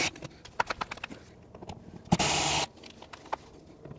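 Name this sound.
power driver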